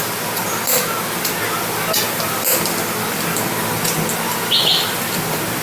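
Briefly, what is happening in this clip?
Sharp light clicks and clinks of hands pressing and fitting a lid onto a small round watch box.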